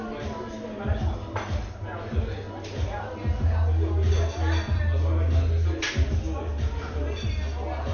Svencele kite flying center. The map still show an empty place, when in reality there's a cafe with a lot of kite flying maniacs